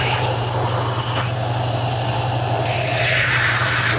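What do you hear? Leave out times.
Cardboard rasping and swishing in several stretches as a shipping box is slit open with a box cutter and its flaps are pulled back, over a steady low hum.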